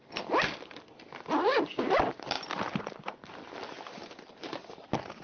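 Handling noise as a zippered mesh bag is opened and rummaged through: rustling, with a few sharp knocks along the way.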